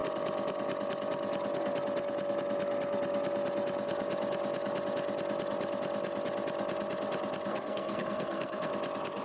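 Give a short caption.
Small working model engines running on a display table: a fast, even mechanical clatter of cranks and valve gear over a steady hum, continuous throughout.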